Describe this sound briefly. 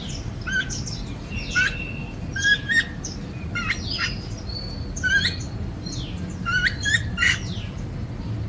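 Babblers calling in a group: many short, sharp chirps and squeaky calls in quick, uneven succession.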